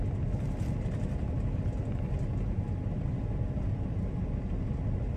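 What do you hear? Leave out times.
Steady low rumble inside a semi truck's cab at road speed: engine drone mixed with tire and road noise.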